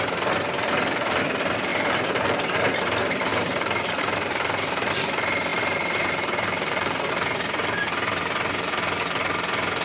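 New Mahindra SP tractor's diesel engine running steadily under way, with a fast, even clatter.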